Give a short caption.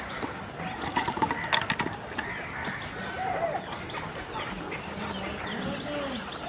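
Handling sounds as live fish are worked out of cut plastic-bottle traps.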